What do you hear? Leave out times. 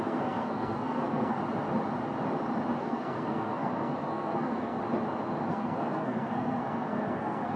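Running noise heard from inside a JR East E233-series electric train's motor car.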